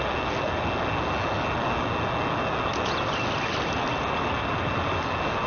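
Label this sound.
ambient noise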